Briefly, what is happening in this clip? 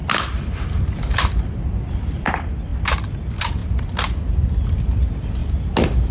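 Sharp, irregular slaps and knocks of an honor guard's rifle drill, about eight in all, over a steady low rumble.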